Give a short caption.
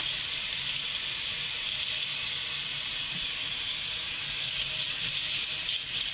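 Water from a kitchen faucet running steadily over hair and into a stainless steel sink as the hair is rinsed under it.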